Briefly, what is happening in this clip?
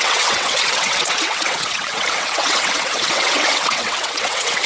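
River water running over a riffle: a steady rush.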